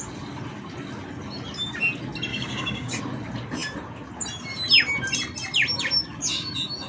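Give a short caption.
A pair of caged jilgueros calling to each other in courtship: short, sharp chirps and squawks, one or a few at a time, scattered irregularly, over a low background rumble.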